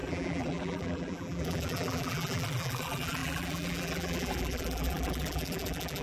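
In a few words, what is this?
scooter engine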